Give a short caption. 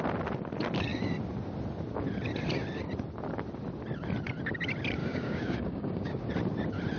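Wind buffeting the microphone in uneven gusts, a loud rumbling noise.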